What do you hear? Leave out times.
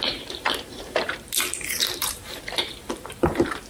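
Close-miked chewing and biting of grilled braai meat: a steady run of small mouth clicks and smacks, with a few sharper bites.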